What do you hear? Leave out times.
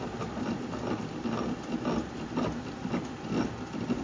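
A DeMarini Prism+ composite softball bat is pressed and turned between the rollers of a hand-cranked bat-rolling machine, giving irregular clicks and creaks over a low hum.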